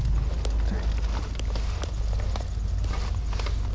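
Light, irregular clicks and knocks of things and the phone being handled inside a car, over a steady low rumble.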